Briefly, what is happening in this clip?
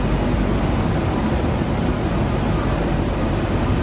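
Singapore MRT train running, a loud steady noise of the moving metro car heard from inside the carriage.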